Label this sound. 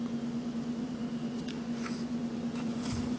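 glucometer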